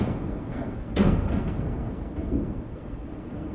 Outside, this is a terrible tempest, with horrible cold wind. This tempest is recorded inside a stable, wind try to destroy the rooftop. Weather was so bad that this inhabitant gave me hospitality in this barn. Strong memory...